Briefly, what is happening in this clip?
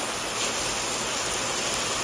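Steady rain falling, an even hiss with no thunder or other sudden sounds.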